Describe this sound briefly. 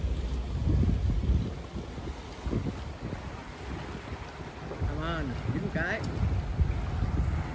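Twin Suzuki 150 outboard motors running at trolling speed, with a steady low rumble, water rushing past the hull and wind buffeting the microphone.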